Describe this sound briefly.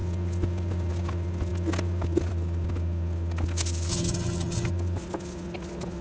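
Aluminium foil crinkling, tearing and being pressed into place by hand.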